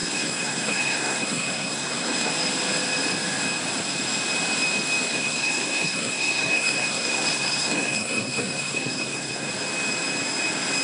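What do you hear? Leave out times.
Parked Boeing 747-400 freighter's auxiliary power unit running: a steady jet whine, several high steady tones over a continuous rush.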